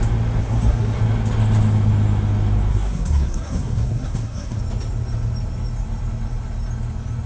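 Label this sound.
car engine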